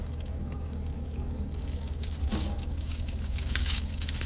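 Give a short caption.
A crinkly foil cat toy crackling and crinkling as it is squeezed in a hand and bitten by a cat.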